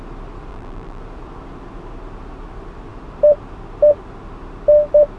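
The 2015 Chrysler 200C's parking-sensor chime sounds inside the cabin as the car backs into the space under automatic park assist. Single short beeps come about three seconds in, then quicken to several a second near the end, the closing-distance warning for the obstacle behind. A low, steady cabin hum runs underneath.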